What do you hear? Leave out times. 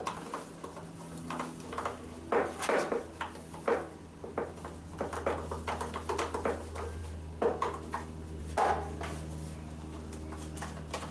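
Irregular clicks, taps and plastic clatter of a welding helmet's lens and cover plate being handled and cleaned.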